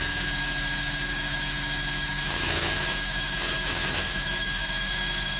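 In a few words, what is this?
lathe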